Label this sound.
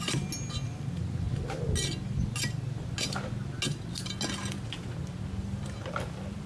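blade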